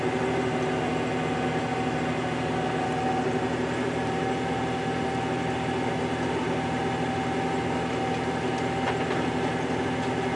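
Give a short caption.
Fendt 712 tractor running steadily under load while pulling a rotary power harrow and seed drill for maize planting.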